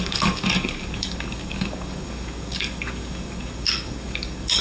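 Close-up eating sounds of a person eating an onion ring: faint small sounds as the ring is dipped in a sauce cup at first, then three short, sharp mouth smacks in the second half while licking his fingers.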